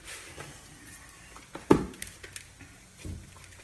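Hands working and gathering a stiff lard dough in a plastic mixing bowl: quiet squishing and scraping, with one sharp knock about two seconds in and a softer thump a little over a second later.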